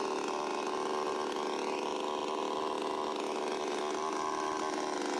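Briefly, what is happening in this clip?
Brand-new 52cc Chinese Stihl-clone two-stroke chainsaw idling steadily on the ground after its first start.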